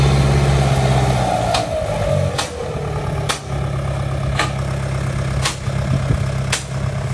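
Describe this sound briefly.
LiuGong backhoe loader's diesel engine running while it works.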